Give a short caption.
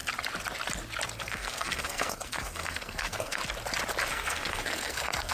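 Three young pigs eating ground grain feed from a pan: wet chewing and slurping, many small irregular clicks.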